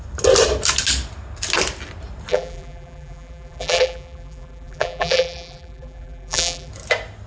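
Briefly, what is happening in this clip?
A steel food tin being crushed under a wooden-soled clog on concrete.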